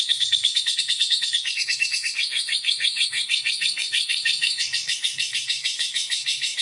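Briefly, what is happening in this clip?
Lovebird giving a long ngekek.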